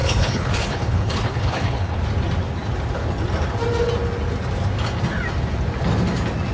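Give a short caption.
Freight train boxcars rolling past, their steel wheels rumbling, clicking and rattling steadily over the rail joints, with a couple of short squeaks.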